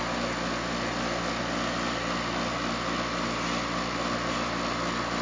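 Electric desk fan running with a steady whir and an even low hum.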